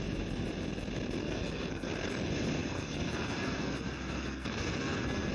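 Wind rush and road noise of a moving pickup truck heard through its open side window: a steady, loud rushing.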